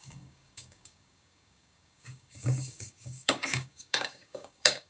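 Handling noises from slime-making: a few faint sounds early on, then from about two seconds in a run of irregular clicks, knocks and short rustling, hissy bursts as a stirring stick and a small plastic container are worked over the bowl.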